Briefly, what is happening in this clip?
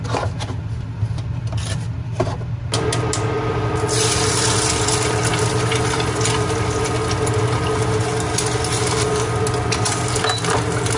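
Light clicks and knocks.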